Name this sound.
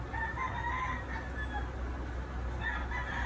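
rooster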